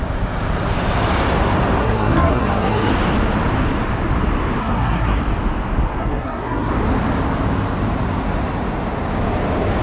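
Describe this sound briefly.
Loud city street traffic with heavy diesel trucks passing close by.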